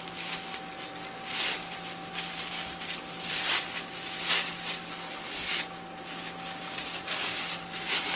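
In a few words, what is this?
plastic bag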